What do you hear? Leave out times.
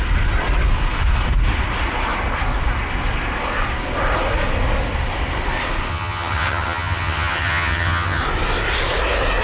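Twin turbine engines of a radio-controlled Skymaster A-10 Warthog scale jet as it flies past overhead.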